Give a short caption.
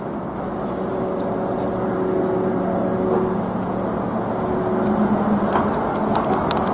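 Light aircraft engine and propeller giving a steady drone, its pitch wandering slightly as the plane flies past.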